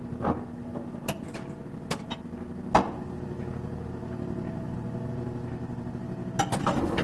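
Lift running: a steady machine hum that swells and then eases off near the end, with scattered clicks and knocks from the cab.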